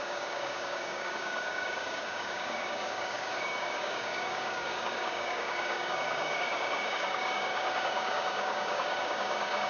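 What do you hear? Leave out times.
Giddings & Lewis 65-C5-F floor-type horizontal boring mill running.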